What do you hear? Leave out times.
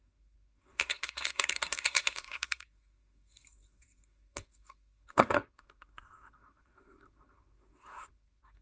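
A uni Posca acrylic paint marker being shaken.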